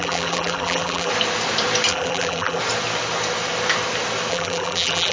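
Onion fritters (ulli vada) deep-frying in hot oil on a low flame: a steady sizzle with scattered small pops and crackles, a quick run of them close together near the end.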